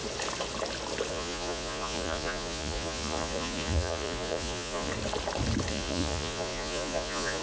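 Large stockpot of chicken gumbo boiling, with a steady stream of small bubbling pops and a couple of low bumps near the middle.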